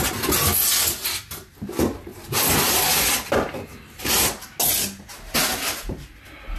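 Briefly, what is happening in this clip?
Handling noises.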